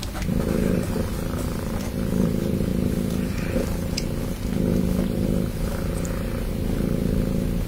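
Turkish Angora cat purring faintly, the purr swelling and easing with each breath every second or two.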